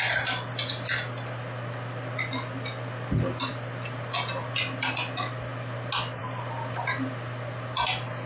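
Irregular clicks of a computer mouse and keyboard, a dozen or so, some in quick pairs, over a faint steady hum.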